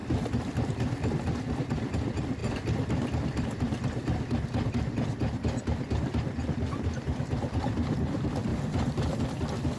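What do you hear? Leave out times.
Jaw crusher running under load, a steady mechanical drone with a rapid, even pulsing as the moving jaw works, and rock cracking and grinding between the ridged steel jaw plates.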